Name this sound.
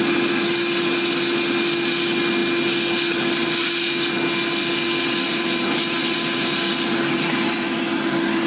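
vacuum cleaner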